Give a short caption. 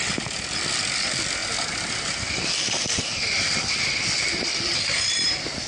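Zipline trolley pulleys running along the steel cable.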